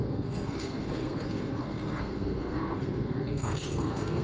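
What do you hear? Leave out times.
An English mastiff puppy and a bulldog play-fighting on a tile floor: scuffling and body noises.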